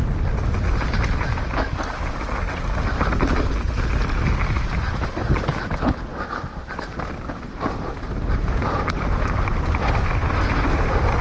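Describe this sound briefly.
Wind buffeting the microphone of a camera on a mountain bike at speed, with the bike rattling and knocking over rough trail.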